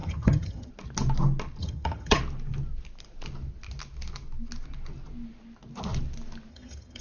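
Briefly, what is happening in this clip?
Clear and green slime pressed, lifted and stretched by hand with long acrylic nails, making irregular sticky clicks and pops.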